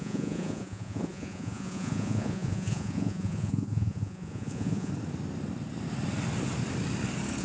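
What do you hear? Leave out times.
A long procession of motorcycles, many of them Royal Enfields, riding past one after another, their engines swelling and fading as each bike goes by.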